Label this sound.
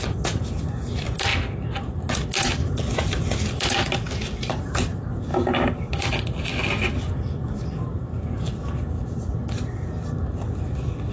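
playing cards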